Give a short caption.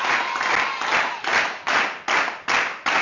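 Crowd applause, starting abruptly.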